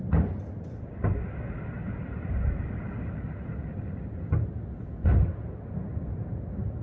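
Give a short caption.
Aerial firework shells bursting at a distance.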